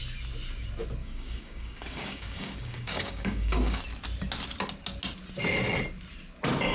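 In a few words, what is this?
forge fire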